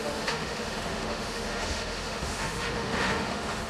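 A vehicle engine idling with a steady low rumble, under scattered voices talking in the background.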